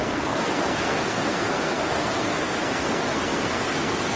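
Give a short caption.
Fast-flowing flash floodwater rushing and churning as a steady, loud rush of water with no break.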